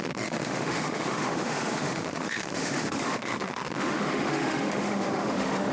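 Roller-coaster ride: a steady rush of wind over the phone's microphone and the rumble of the coaster train on its track, with faint screams from riders now and then.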